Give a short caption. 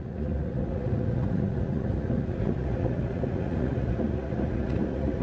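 Tatra T6A5 tram running along its track.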